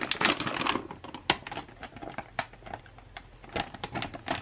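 Plastic self-heating ration bag crinkling and crackling as hands pull it open: a dense burst of crackle in the first second, then scattered sharp crinkles.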